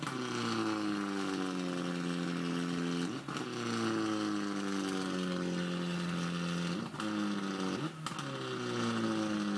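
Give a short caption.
Mitsubishi Lancer Evo 9 rally car's turbocharged four-cylinder engine running steadily at idle.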